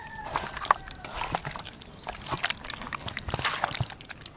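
Hands squishing and kneading raw chicken leg pieces coated in spice paste and oil in an aluminium bowl: irregular wet squelches and small slaps.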